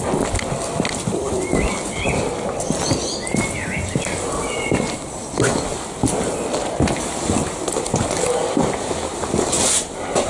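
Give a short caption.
Footsteps on paving and concrete steps, an irregular run of light treads and knocks.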